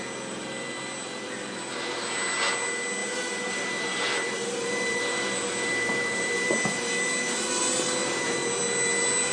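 Mini Pet four-channel toy quadcopter's small electric motors and propellers whining steadily, the pitch wavering slightly as it flies. It grows louder from about two seconds in as it comes closer, with a couple of brief rushing swells and a short click near the seven-second mark.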